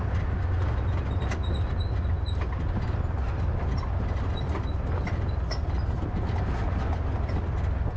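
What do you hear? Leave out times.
Polaris side-by-side driving along a rough dirt trail: a steady low rumble with frequent rattles and knocks from the machine jolting over the ground.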